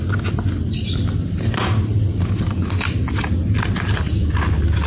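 Small cardboard gift box being handled and opened by hand: scattered scratches, taps and clicks of card, with a brief tearing rustle about a second in. A low steady hum runs underneath.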